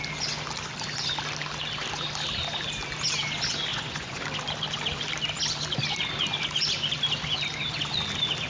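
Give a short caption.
Birds calling and singing all through, with repeated short chirps and swooping calls, over water trickling along a small stone-lined channel. A steady low hum runs underneath.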